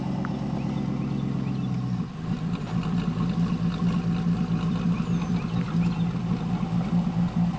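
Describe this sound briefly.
Turbocharged 5.3-litre LS V8 idling with a rapid, uneven pulse from its stage 2 cam, in gear so that the freshly installed Turbo 400 turns the rear wheels.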